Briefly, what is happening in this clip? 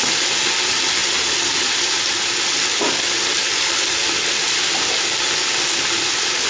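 Sliced onion and carrot sizzling steadily in oil and sauce in a nonstick pan.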